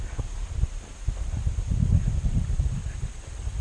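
Outdoor ambience on an open grass prairie: an uneven low rumble of wind and handling on the microphone, with soft rustling, while the walker carries the camera along a mown grass path.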